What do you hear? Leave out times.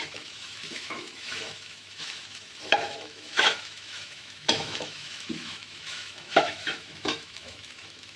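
Metal spatula scraping and knocking against a wok in quick, irregular strokes while rice is stir-fried with shrimp paste, over a steady sizzle.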